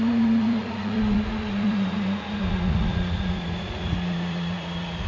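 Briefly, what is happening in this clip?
B-29 main landing gear retracting during a gear swing test: the electric retraction motor whines.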